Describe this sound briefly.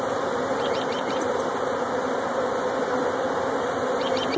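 A large mass of honeybees buzzing steadily, a disturbed swarm being shaken from its box into a top-bar hive.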